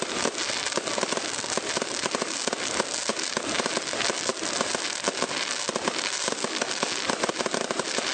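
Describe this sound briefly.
Fireworks display going off.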